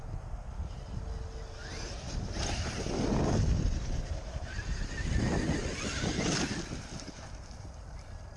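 Traxxas X-Maxx brushless electric RC monster truck driving close by twice over loose dirt and gravel, its motor whining as it passes. Steady wind noise on the microphone underneath.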